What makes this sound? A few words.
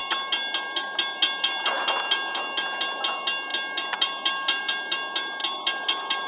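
crossing bell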